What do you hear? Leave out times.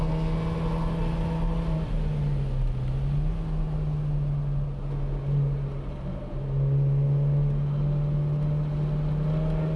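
Car engine pulling hard through a race-track lap, heard from inside the car over wind and road noise.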